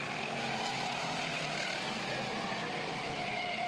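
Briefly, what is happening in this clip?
A pack of F1 stock cars racing, their V8 engines running loud and continuous, the pitch rising and falling as drivers accelerate and lift through the bends.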